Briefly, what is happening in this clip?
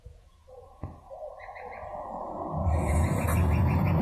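Goslings peeping in short repeated high chirps, with lower short calls between them.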